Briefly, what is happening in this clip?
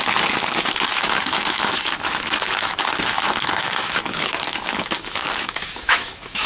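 Kraft paper bag crinkling and crackling as it is folded over and pressed flat by hand.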